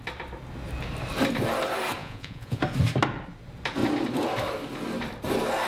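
Fillister plane cutting along the edge of a wooden board: several rasping strokes as the blade peels off shavings.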